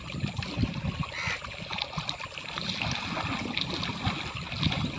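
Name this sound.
boat engine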